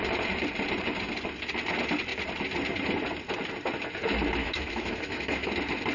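Several paintball markers firing rapid strings of shots at once, a dense run of fast pops, with one sharper, louder pop about four and a half seconds in.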